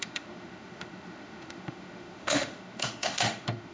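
Metal clicks and rattles of a Lee-Enfield rifle's bolt being handled: a few light clicks at first, then a quick run of sharper clicks in the last second and a half.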